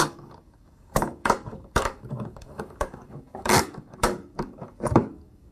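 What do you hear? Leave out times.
Metal clamps being pried off the seam of a plastic washer outer tub with a flat blade screwdriver: a run of sharp metallic clicks and snaps as the clips pop free.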